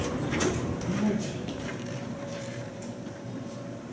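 Footsteps on a hard stone floor as people walk out of an elevator car, a few separate steps, over a steady low hum.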